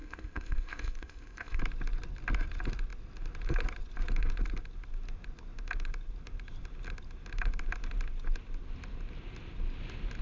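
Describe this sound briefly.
Mountain bike ridden over bumpy sandstone slickrock, heard from a helmet-mounted camera: a steady low wind rumble on the microphone with a constant clatter of small knocks from the tyres and bike over the rock.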